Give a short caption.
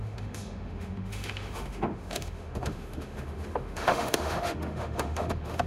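Wooden mallet knocking the copper magnet-wire coils of a 250 HP three-phase motor stator down into their slots during rewinding.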